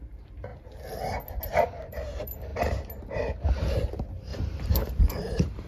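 A pit bull-type dog whining in short, repeated whimpers that start about half a second in, begging for more treats.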